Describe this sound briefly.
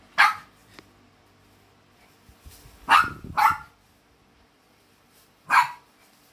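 Small dog barking: about ten short, sharp barks spread unevenly, some single and some in quick runs of two or three.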